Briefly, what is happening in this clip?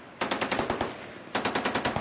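Belt-fed machine guns firing in repeated bursts of rapid automatic fire.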